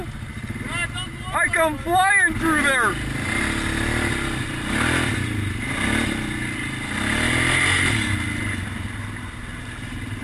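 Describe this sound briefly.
ATV engine running on a rough trail, its pitch rising and falling with the throttle, with scattered knocks from the machine over the ground.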